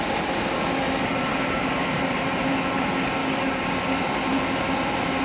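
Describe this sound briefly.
Steady mechanical drone of idling engines and machinery.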